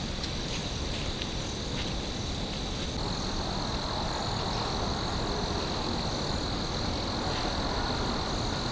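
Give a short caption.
Evening insect chorus of crickets trilling in a steady, high, unbroken band, over a low steady rumble, with a few faint clicks scattered through.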